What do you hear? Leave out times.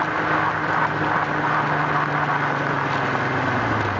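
Volkswagen Corrado VR6 engine and exhaust heard from low at the back of the moving car.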